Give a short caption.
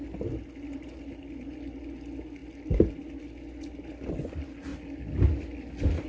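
A steady rushing noise with a low hum under it, broken by a few dull knocks.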